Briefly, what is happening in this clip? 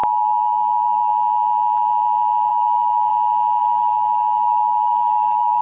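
Emergency Alert System two-tone attention signal.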